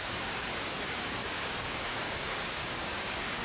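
Steady hiss of radio static, an even rushing noise with no tone or voice in it.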